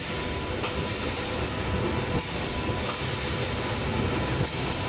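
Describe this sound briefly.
Plastic cup thermoforming machine running: a steady, dense mechanical noise with a thin, even whine and occasional faint clicks.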